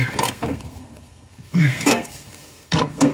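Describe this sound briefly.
A hand wrench works a nut on a Suzuki Samurai's throttle pedal bracket, giving short runs of metallic clicks and scrapes.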